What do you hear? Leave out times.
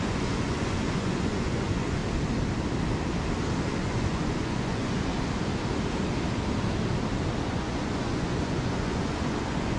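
Steady rush of ocean surf mixed with wind rumbling on the microphone, even and unbroken throughout.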